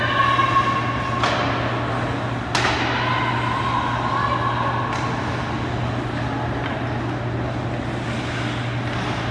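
Live ice hockey play in an indoor rink: sharp knocks of sticks and puck against the boards, the strongest about a second and a half and two and a half seconds in, over a steady low hum, with faint distant shouts.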